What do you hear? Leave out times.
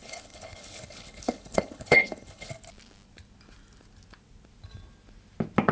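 Ingredients being tipped and stirred in a stainless steel mixing bowl.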